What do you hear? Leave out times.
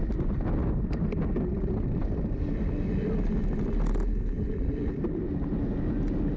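Loud, steady wind rumble buffeting the microphone of a moving camera, with scattered clicks and rattles.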